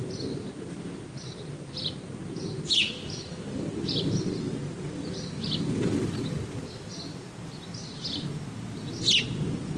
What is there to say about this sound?
Day ambient in countryside in Mediterranean Spain,
Sound hunter from Valencia, Spain
ambiance, ambience, ambient, birds, chicharras, countryside, crickets, field-recording, fire-crackers, mediterranean, nature, pines, summer, trees, wind, windy